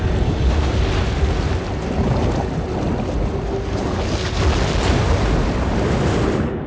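A huge flood wave surging through a mountain valley: a dense roar of rushing, crashing water over a heavy low rumble. Near the end the hissing top of the roar cuts off sharply, leaving a lower rumble.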